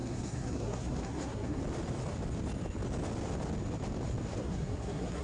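Steady wind buffeting the microphone on the open deck of a fast-moving tour boat, mixed with the boat's running engine and rushing water.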